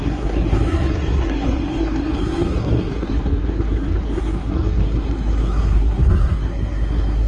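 Steady low outdoor rumble with a constant hum that fades out about two thirds of the way through.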